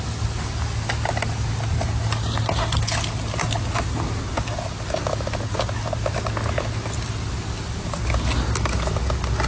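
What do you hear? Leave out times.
Plastic clicks and knocks as the cover of an e-bike's wiring box is handled and pressed into place.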